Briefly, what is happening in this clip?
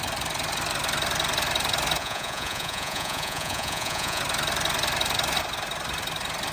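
Tractor engine running steadily with a knocking, diesel-like chug.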